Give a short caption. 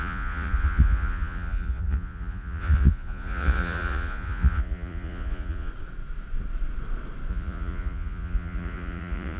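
Snowboard sliding and scraping over packed snow under steady wind rush and low rumble on the microphone, with occasional knocks.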